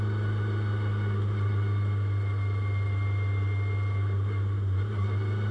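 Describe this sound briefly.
Ferrari 488 GT3's twin-turbo V8 running at a steady, low engine speed, heard from inside the cockpit.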